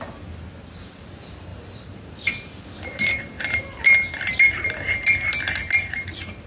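Metal teaspoon stirring coffee in a ceramic cup, clinking against the cup in a quick run of ringing taps that starts about two and a half seconds in and stops shortly before the end.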